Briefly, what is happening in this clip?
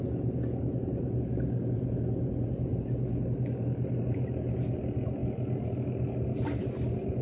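Small boat's motor idling, a steady low hum.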